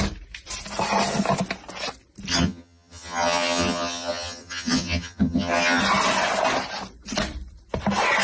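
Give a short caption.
Hand scraper pushed through a deep layer of sugar sprinkles and sprinkle-coated frosting: a rattling, hissing scrape in repeated strokes.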